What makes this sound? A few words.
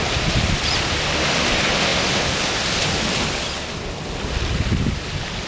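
ocean waves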